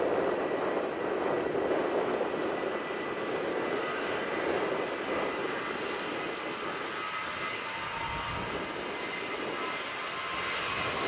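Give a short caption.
Jet airliner engines. A steady rush fades.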